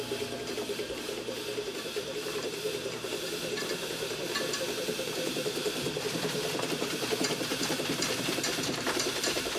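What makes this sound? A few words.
bulldozer engine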